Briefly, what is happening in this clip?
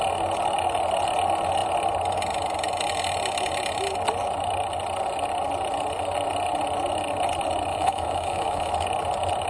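Steady wind rush and rolling tyre and drivetrain noise on the mic of a bicycle-mounted action camera riding along a paved path, with a few faint clicks.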